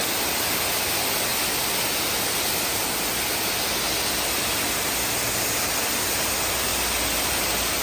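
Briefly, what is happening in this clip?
Water pouring in a broad sheet over a concrete spillway into a river.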